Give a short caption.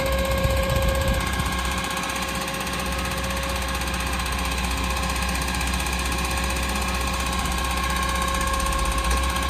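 Truck-mounted hydraulic crane working as it lifts a steel pole: a steady engine drone under a hydraulic whine, the whine's tone shifting a couple of times as the crane moves.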